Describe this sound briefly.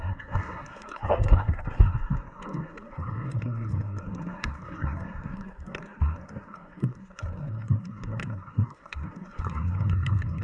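Sound picked up by a camera held just under the sea surface while snorkeling: muffled water sloshing, with irregular low thumps and sharp clicks as the camera moves through the water.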